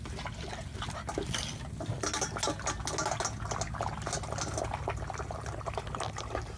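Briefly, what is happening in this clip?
German Shepherd puppies lapping water from a stainless steel bowl, a fast run of small wet clicks and slurps, over a steady low hum.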